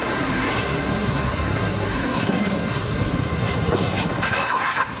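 Steady road traffic noise, then a vehicle horn sounds once, a steady note lasting about a second, near the end.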